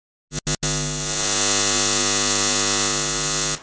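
Electrical hum with many overtones, coming in after two short blips about half a second in, holding steady, then cutting off suddenly just before the end.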